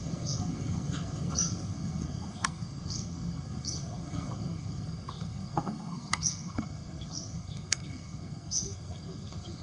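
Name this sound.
bird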